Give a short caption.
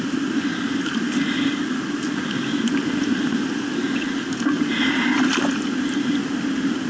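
Steady rush of a shallow, rocky mountain stream flowing over stones.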